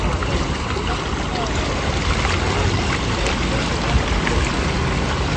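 Steady low outdoor rumble, like wind and a distant motor, with a few faint short chirps above it.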